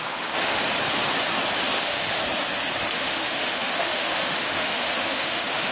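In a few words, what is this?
floodwater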